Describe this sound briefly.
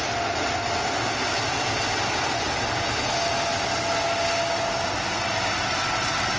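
Boeing 747 freighter's jet engines powering up for the takeoff roll.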